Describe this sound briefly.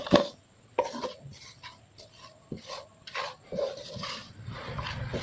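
A spatula scraping and knocking around a nonstick metal saucepan as it stirs a dry, crumbly mix of tapioca flour, cocoa powder and brown sugar into dough. The strokes come irregularly, some ringing briefly off the pan, over a low background rumble that comes and goes.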